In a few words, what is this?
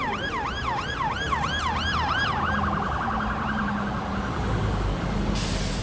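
siren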